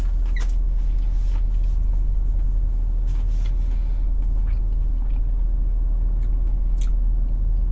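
Steady low hum of a car idling, heard inside the cabin, with a few short wet clicks and smacks from chewing a mouthful of fried chicken sandwich.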